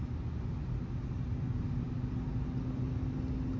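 Audi A5 S Line at road speed, heard inside the cabin: a steady low rumble of engine and tyre noise, joined about a second in by a steady drone.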